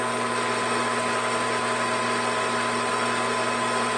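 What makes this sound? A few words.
lathe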